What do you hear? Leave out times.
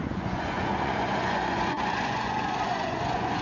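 Go-kart engine running as a kart drives past on the track.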